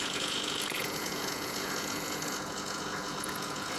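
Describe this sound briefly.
Steady low hum and hiss of running aquarium equipment, with a couple of faint clicks.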